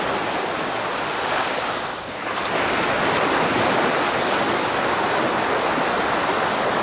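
Ocean surf washing onto a beach: a steady rush of breaking waves, with a brief lull about two seconds in.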